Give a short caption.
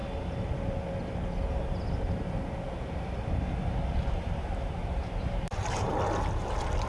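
Steady low rumble of open-water ambience around a kayak.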